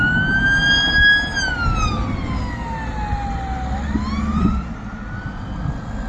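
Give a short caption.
Police car siren wailing: it rises, holds and falls in pitch over road traffic.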